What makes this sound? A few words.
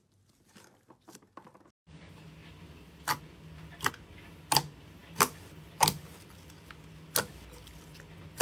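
slime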